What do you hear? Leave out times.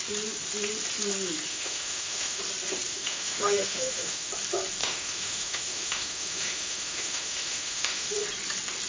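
Thinly sliced meat sizzling and frying on a grill pan over a portable tabletop stove: a steady, even hiss with many small crackles.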